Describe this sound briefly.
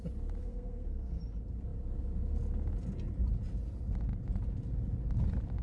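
Road and engine noise inside the cabin of a moving camper van: a steady low rumble with a faint steady hum above it.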